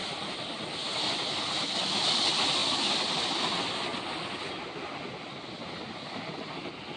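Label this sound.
ocean surf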